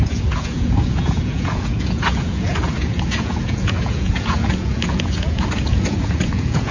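Footsteps on a concrete walkway, about two a second, over a steady low wind rumble on the microphone that drops away near the end.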